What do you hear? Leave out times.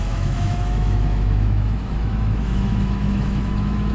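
John Deere 6930 tractor's six-cylinder diesel engine running steadily at a constant speed.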